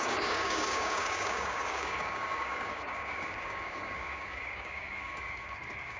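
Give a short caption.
1:32 scale model Burlington Zephyr running on garden-railway track.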